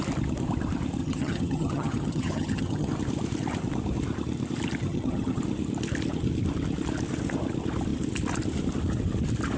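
Wind rumbling on the microphone, with scattered splashes of feet wading through shallow, grassy floodwater.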